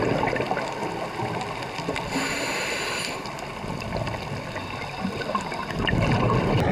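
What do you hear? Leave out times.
Underwater sound on a coral reef heard through a camera housing.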